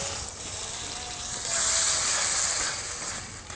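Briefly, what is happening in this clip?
Masala paste sizzling in hot mustard oil in a kadai as a splash of water goes in and is stirred with a spatula.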